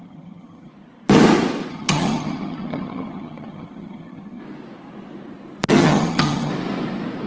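Aerial firework shells bursting: two pairs of sharp bangs, about a second in and about five and a half seconds in, each dying away slowly.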